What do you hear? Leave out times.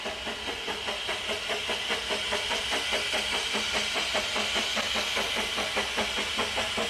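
Narrow-gauge steam locomotive approaching, its exhaust beats steady and rhythmic and growing gradually louder.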